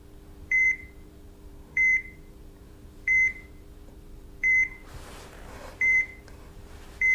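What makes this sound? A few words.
heart monitor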